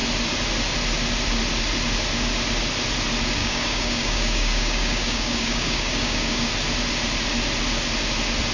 münzstr., exhaust
23.12.2008 00:15, dreary backyard, exhaust noise at night
Berlin, Germany, 23 December 2008